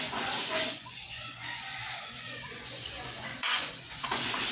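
A rooster crowing and clucking, with one sharp knock about three and a half seconds in.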